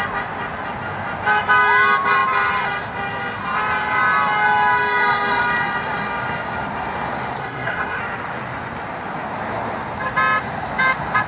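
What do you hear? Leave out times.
Car horns honking over and over, several at once, in quick toots and longer held blasts, over the steady noise of passing road traffic.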